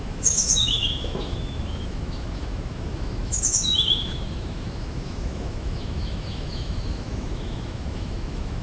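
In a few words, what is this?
flycatcher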